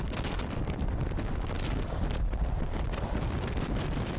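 Storm wind of about 70 knots buffeting a cell phone's microphone: loud, unbroken rushing noise, heaviest in the low rumble.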